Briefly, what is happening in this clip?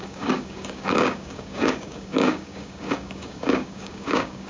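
Close-miked chewing of Russian chalk.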